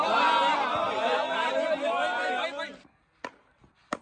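Several men's voices raised together, overlapping, for about three seconds until they cut off abruptly. Two short, sharp knocks follow near the end, a cricket bat striking the ball.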